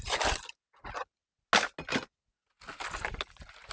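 Dry coconut palm fronds and bunch stalks being cut and handled, making rough scraping and crackling noise in several separate bursts.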